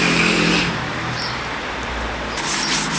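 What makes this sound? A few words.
vehicle engine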